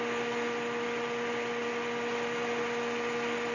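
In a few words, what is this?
thickness planer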